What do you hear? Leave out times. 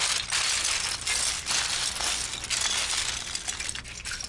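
Plastic Lego bricks clattering and clicking as hands rummage through a pile of pieces, in long bursts of dense rattling with quieter spells between.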